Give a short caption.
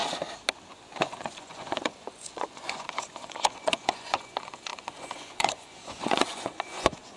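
Clear plastic display packaging of a model locomotive being handled and moved on a wooden table: irregular clicks, crackles and scraping rustles throughout.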